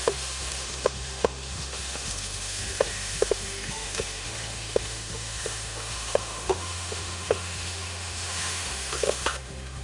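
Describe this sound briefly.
Curry leaves, green chillies, onions and tomatoes sizzling in hot oil in an aluminium pot.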